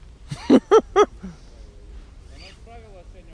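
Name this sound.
voices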